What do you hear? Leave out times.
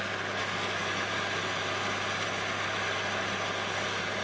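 Truck-mounted borewell drilling rig running steadily as it drills: a continuous engine drone.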